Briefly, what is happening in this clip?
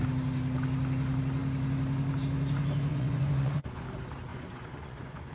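Vehicle engine running with a steady hum that creeps slightly up in pitch.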